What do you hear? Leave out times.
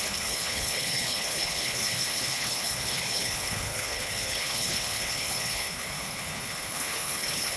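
Sawmill band saw running and cutting a sheesham log lengthwise: a steady loud hiss of the blade through the wood with a high whine.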